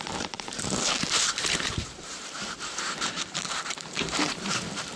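Handling noises from fishing tackle: jacket sleeves rustling and small irregular clicks and scrapes as the line and lure are handled with pliers and a fish grip, with one sharp click about four seconds in.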